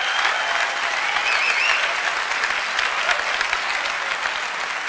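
Large audience applauding, slowly dying down.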